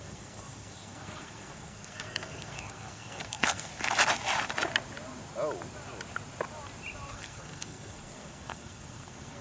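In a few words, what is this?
footsteps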